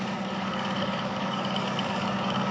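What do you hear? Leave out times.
Simulated diesel engine sound for a scale-model Monighan 10W dragline, running steadily at an even pitch.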